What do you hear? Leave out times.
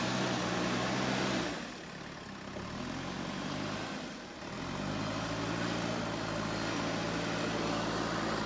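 JCB 3DX backhoe loader's diesel engine running steadily.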